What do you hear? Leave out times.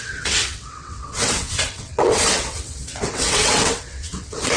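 Foam packing wrap and plastic sheeting rustling and crinkling in irregular bursts as they are pulled and handled.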